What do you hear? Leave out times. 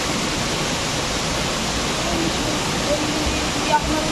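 Steady rushing of a small waterfall pouring over a sandbag-and-rock weir into a shallow river, with a few light knocks early on.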